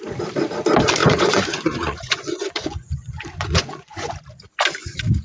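A knife cutting and tapping on a wooden plank while fish is cleaned, with irregular knocks and scraping; the sharpest knock comes about a second in.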